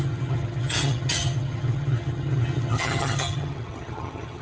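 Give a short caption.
Stainless steel pots, bowls and utensils clattering and clinking in bursts as they are handled and stacked at a dish station.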